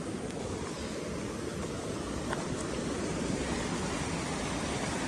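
Rushing mountain creek: a steady wash of flowing water that grows a little louder toward the end, as the creek comes closer underfoot.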